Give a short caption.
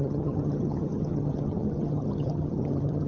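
Steady underwater ambient noise: an even low rumble and hiss with faint scattered clicks.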